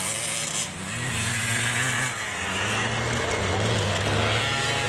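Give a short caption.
Vintage enduro motorcycle engine running and revving as the bike rides off-road, its note rising and falling with the throttle.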